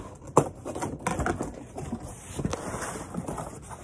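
Cardboard shipping box being handled and opened: a few sharp clicks and knocks and a stretch of cardboard scraping as the plastic packing strap comes off and the box is tipped over.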